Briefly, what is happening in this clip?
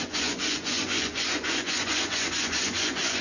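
Angle grinder with a sanding disc working a wooden axe handle: a steady motor whine over a grinding hiss.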